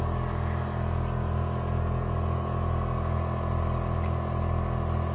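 A steady machine hum, made of several even tones over a low drone, with a slow regular pulse about once a second.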